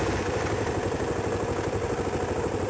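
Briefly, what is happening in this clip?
Dirt bike engine running steadily.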